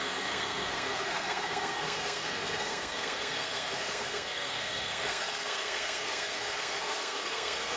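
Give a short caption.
Corded reciprocating saw running steadily and cutting through the finned metal heatsink of a JBL BPX 2200.1 car amplifier, with a steady high whine over the cutting noise. The saw runs on about 131 volts at 60 Hz taken from the amplifier's own speaker output.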